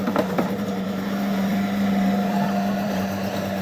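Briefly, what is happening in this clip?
JCB tracked excavator's diesel engine running steadily, its hum easing and rising again as the machine works, with a few short metallic clanks.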